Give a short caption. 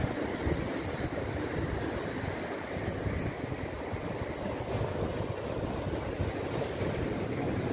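Sea surf breaking and washing over shoreline rocks: a steady rushing noise.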